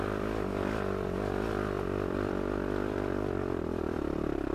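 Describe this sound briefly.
ATV engine running hard at fairly steady revs, pulling the quad up a steep, loose dirt hill climb.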